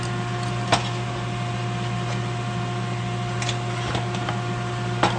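Harbor Freight Vulcan Commander 225 AC/DC transformer arc welder humming steadily while switched on but not striking an arc. A few light ticks and scratches over it, from soapstone marking a line on the steel.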